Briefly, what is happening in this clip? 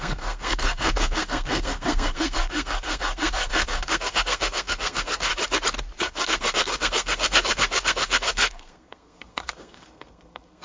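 Mora carving knife whittling green wood, with quiet scattered cuts and scrapes.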